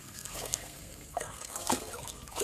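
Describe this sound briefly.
Water trickling and pouring.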